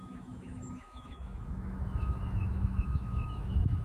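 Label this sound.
birds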